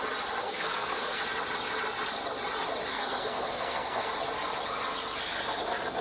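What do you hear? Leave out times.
Hypertherm plasma torch cutting steel plate on a CNC table: a loud, steady hiss and crackle of the arc.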